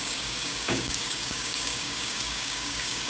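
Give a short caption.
Sliced red onions frying in hot oil in a stainless steel pot, sizzling steadily, with a plastic slotted spatula scraping and knocking against the pot as they are stirred.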